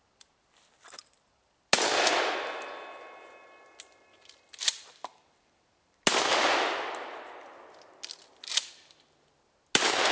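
Three shots from a Remington 870 pump-action shotgun, about four seconds apart, each echoing and dying away over two to three seconds. Between the shots come sharp clacks of the pump being worked to clear the empty and chamber a fresh shell, and the first and last shots carry a faint ring from the struck saw-blade targets.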